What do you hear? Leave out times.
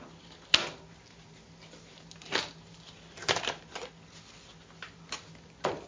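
Handling noises: a handful of sharp clicks and crackles as a taped cardboard template is marked and lifted off a car's steel deck lid.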